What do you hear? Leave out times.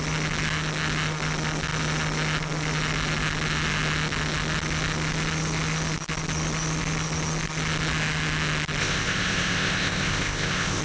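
Electric motor and propeller of a radio-controlled Flyzone Sensei trainer plane, heard from its onboard camera in flight.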